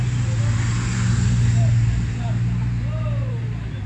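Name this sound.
vehicle engine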